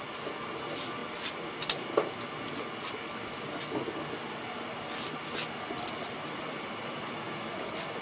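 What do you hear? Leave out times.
Cardboard being handled and cut by hand on a concrete floor: scattered scrapes, rustles and clicks.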